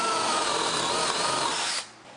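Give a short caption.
Power drill boring a missed hole through a wooden wall stud.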